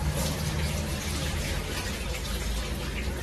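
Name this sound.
water tap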